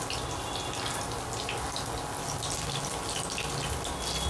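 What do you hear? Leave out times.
Batter-coated topse fish frying in hot oil in a nonstick pan: a steady sizzle full of fine crackles. A few light knocks of a wooden spatula come as the fried pieces are lifted out.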